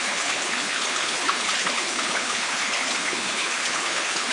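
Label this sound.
stream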